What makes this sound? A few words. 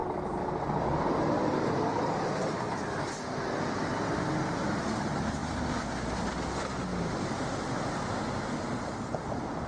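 level crossing alarm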